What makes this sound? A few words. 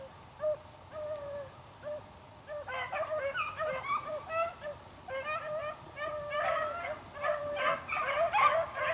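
beagle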